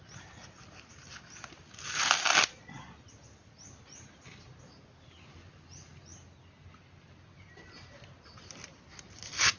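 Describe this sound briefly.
Coconut husk being torn apart by hand: a series of short, sharp tearing rips at irregular intervals.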